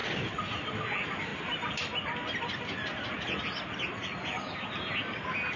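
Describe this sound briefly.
Small birds chirping and twittering in a steady stream of short calls.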